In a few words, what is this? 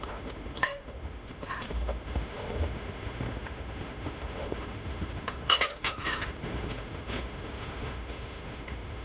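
cough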